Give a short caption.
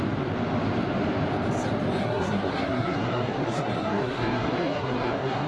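A field of IMCA dirt-track race cars running laps, a continuous engine drone whose pitch wavers as the cars throttle on and off.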